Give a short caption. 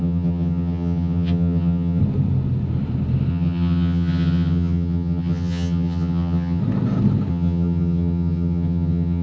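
Ford Mustang GT's 5.0-litre V8 heard from inside the cabin, droning steadily at cruise along with road noise.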